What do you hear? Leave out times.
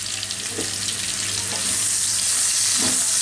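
Sliced onions with cinnamon and cardamom sizzling in hot oil, the sizzle growing louder as they heat, with a few light scrapes of a spatula stirring the pan.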